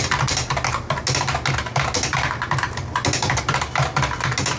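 Typing on a computer keyboard: quick runs of key clicks broken by short pauses, over a low steady hum.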